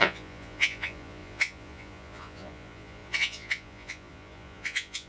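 AAA batteries being pressed into the plastic battery holder of an LED puck light: a dozen or so sharp, irregular clicks and small plastic clatters as the cells snap into their contacts.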